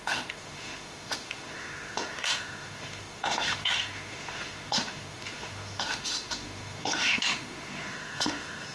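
A metal spoon knocking and scraping against a stainless steel bowl while stirring shredded bamboo shoots into a thick rice batter. It comes in irregular clinks and scrapes, loudest about two, three and a half and seven seconds in.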